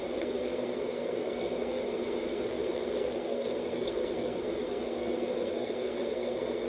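Steady room tone: a low, even hiss with a faint electrical hum, and no other sound.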